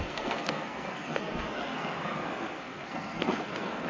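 Shallow water swishing and lapping around a wading angler, a steady even wash with a few faint ticks.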